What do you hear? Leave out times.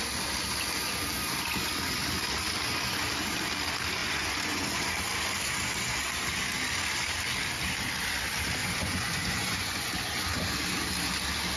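Battery-powered Plarail Thomas toy engine pulling its train around plastic track: a steady whir of its small electric motor with the wheels running on the plastic rails.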